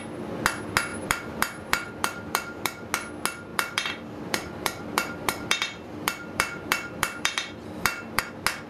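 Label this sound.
hammer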